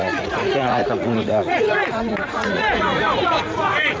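Several people talking and calling out at once, their voices overlapping into chatter, with a couple of short sharp clicks about halfway through.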